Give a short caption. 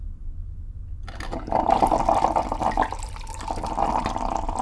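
Small drawers being handled: several short sharp knocks and clicks spread out over the stretch.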